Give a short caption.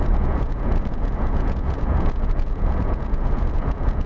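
Vehicle driving along a sealed highway at speed: a loud, steady rumble of road and wind noise.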